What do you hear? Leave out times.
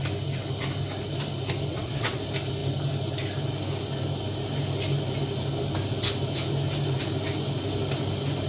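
A knife cutting and scraping the scaly skin away from a carp's flesh: irregular small clicks and scrapes of the blade against scales and the counter, over a steady low hum.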